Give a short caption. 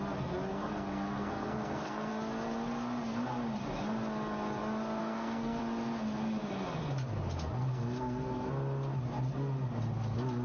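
Peugeot 106 Rallye's four-cylinder engine, heard from inside the cabin, revving hard under full throttle and climbing in pitch again and again, with drops at each upshift.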